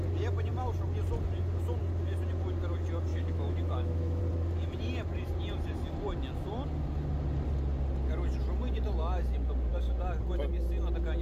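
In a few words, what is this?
car engine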